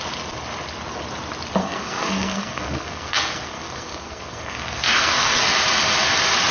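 Garlic-ginger paste and chopped green chillies sizzling as they fry in ghee in a nonstick pot, stirred with a slotted spatula, with a couple of light knocks. The sizzle grows louder about four and a half seconds in.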